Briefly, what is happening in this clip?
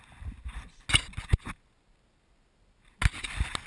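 Footsteps crunching and rustling through dry fallen leaves, with irregular sharp knocks and crackles.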